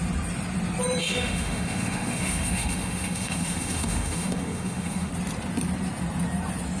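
Steady low background hum and rumble, with one short high-pitched tone about a second in.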